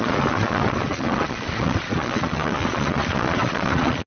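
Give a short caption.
Wind rushing and buffeting over the microphone on a moving ferry, with the boat running and water washing beneath.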